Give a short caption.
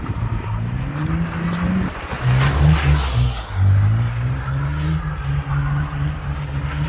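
BMW Z4 2.5si's straight-six engine revving up and down as the car drifts in circles on snow, its pitch climbing and falling with the throttle over and over.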